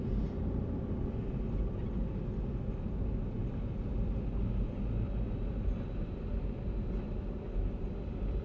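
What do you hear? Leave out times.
Car driving slowly, heard from inside the cabin as a low steady rumble.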